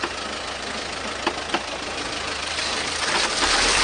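Car driving slowly along a rutted, muddy dirt track: the engine runs steadily, with scattered sharp clicks and knocks from the tyres and body over the ruts, and the noise grows louder near the end.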